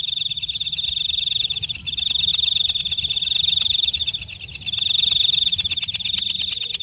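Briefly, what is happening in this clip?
A katydid (walang kecek, a leaf-mimicking bush cricket) stridulating loudly.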